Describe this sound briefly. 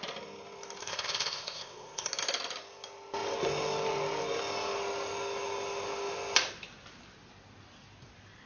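Electric hand mixer running, its beaters whipping cream and mascarpone into a thick cream in a glass bowl.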